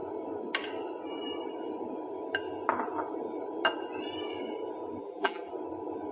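Dishes and utensils clinking against each other and against a metal dish rack during washing up: about five sharp knocks and clinks, some ringing briefly, over a steady low hiss.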